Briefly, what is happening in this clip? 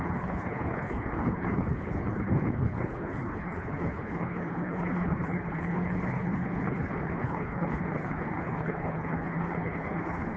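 Jet engines of a Boeing 737 landing, heard as a steady hum under gusty wind buffeting the microphone.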